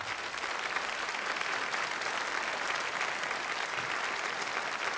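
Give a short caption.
Audience applauding. A few separate claps come first.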